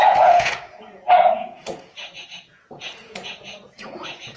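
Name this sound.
toy dog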